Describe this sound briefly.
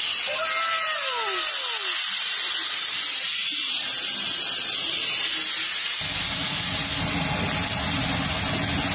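Beef steak sizzling in a hot grill pan.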